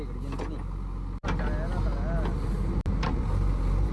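JCB backhoe loader's diesel engine running steadily, a low drone broken by three brief dropouts, with faint voices in the background.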